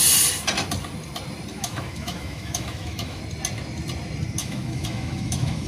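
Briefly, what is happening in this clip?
Narrow-gauge saddle-tank steam locomotive 'Sir Haydn' starting away, hissing loudly as steam blows from its open cylinder drain cocks, the hiss surging in pulses with the exhaust beats.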